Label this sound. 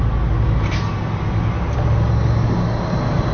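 semi truck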